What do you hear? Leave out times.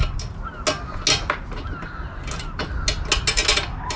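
Small metal clicks and clinks of a bolt, washers and socket wrench at a motorcycle rear rack's mounting point.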